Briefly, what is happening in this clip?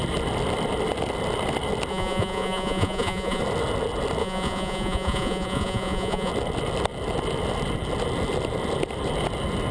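Steady rush of wind over a handlebar-mounted action camera on a fast road-bike descent, mixed with road rumble from the tyres on asphalt.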